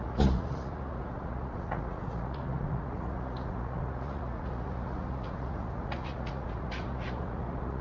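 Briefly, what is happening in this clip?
Steady hum of a large workshop hall, with scattered small clicks and knocks as wooden wedges and plywood parts are shifted by hand.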